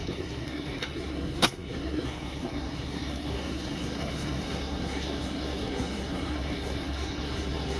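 Steady mechanical hum of a running motor, with one sharp crack about one and a half seconds in, as a fastener is driven into lap siding, and a faint click just before it.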